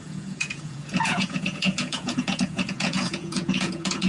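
Metal spatula scraping and clattering against a frying pan as a thick masala paste is stirred, in quick irregular strokes starting about a second in.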